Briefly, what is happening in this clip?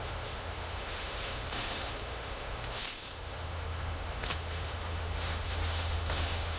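Loppers cutting through rhododendron twigs and branches: irregular sharp snips and cracks, dozens of them, over continual rustling of leaves and twigs as branches are cut and pulled away.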